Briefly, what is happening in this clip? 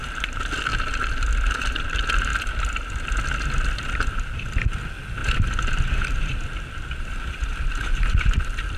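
Mountain bike rolling fast down a rough grass and stone track: tyre and frame rumble, wind on the microphone and a steady high buzz, with a few sharp knocks as the wheels hit rocks.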